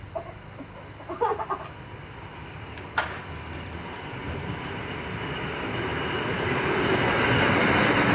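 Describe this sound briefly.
An EN57 electric multiple unit passing close by.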